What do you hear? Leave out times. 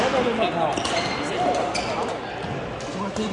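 Badminton rackets striking a shuttlecock during a doubles rally.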